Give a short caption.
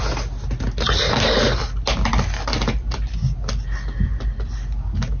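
Soft handling noises from hands on paper and packaging: scattered light taps and clicks.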